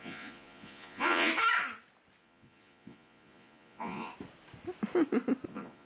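People laughing: a short loud burst about a second in, then a run of short, choppy laughs from about three and a half seconds in.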